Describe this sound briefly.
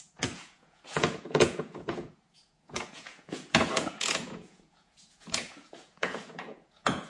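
Hand ratchet snugging up the screws that hold a front splitter to the underside of the bumper: many short, irregular bursts of ratchet clicking and knocks, with brief pauses between strokes.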